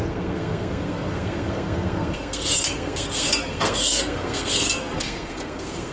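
Long doner knife being sharpened on a steel: about five quick metal-on-metal scrapes in the second half, roughly two a second, over a steady low rumble.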